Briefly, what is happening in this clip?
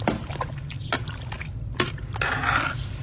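A metal ladle stirring cauliflower florets through liquid in an aluminium pot: sharp clinks of metal on the pot with wet sloshing.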